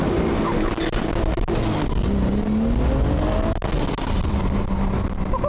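BMW-engined, single-turbo Subaru WRX heard from inside the cabin under hard acceleration: the engine note climbs steadily in pitch, breaks off with a gear change about three and a half seconds in, then pulls on at a lower pitch.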